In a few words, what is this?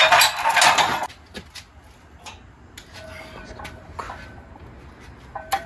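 weight plates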